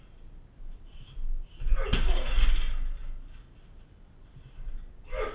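Two hard shin kicks land on a 60 kg hanging heavy bag, about three and a half seconds apart. Each is a sharp smack followed by a short rattling ring of the bag's chains and frame.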